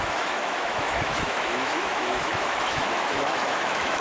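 Shallow river water rushing steadily over a rocky bed.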